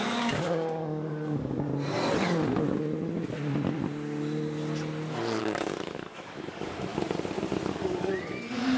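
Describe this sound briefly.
Rally cars at full throttle on a special stage, one after another. Engine pitch climbs and drops sharply through gear changes and lifts for corners.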